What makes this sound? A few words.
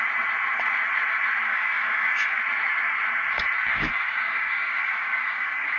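hiss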